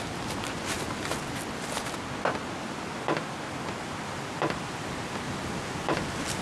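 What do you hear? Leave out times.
Footsteps on wooden stairs.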